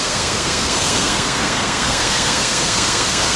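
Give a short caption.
A waterfall's steady rush of falling water, an even hiss with no breaks or changes.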